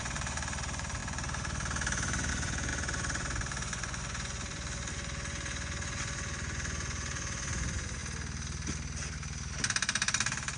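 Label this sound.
tractor engine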